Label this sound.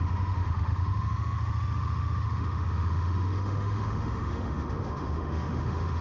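vehicle engine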